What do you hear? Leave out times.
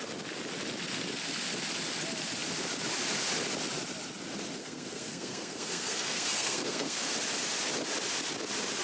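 Breaking surf and wind buffeting a camcorder microphone.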